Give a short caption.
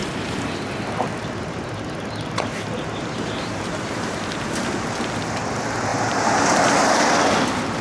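Outdoor street ambience, a steady low background with faint scattered bird chirps and a few light clicks.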